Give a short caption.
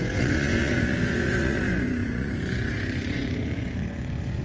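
Mega truck engine running and revving.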